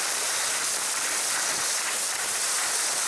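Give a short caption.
Wind rushing over the microphone mixed with skis hissing and scraping on snow during a downhill run, a steady loud rush.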